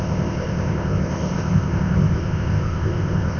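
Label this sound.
hum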